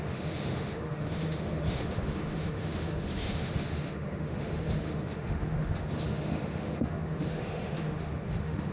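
Cat grooming brush rubbing against a long-haired cat's fur, heard as short, irregular scratchy strokes, with one sharp click about six and a half seconds in.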